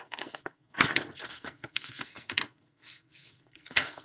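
Sheets of paper rustling and crinkling as they are handled close to the microphone, in several bursts, the loudest about one, two and four seconds in.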